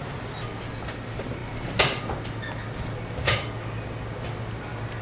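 Three sharp knocks, at the start, about two seconds in and about three and a half seconds in, over a steady low hum.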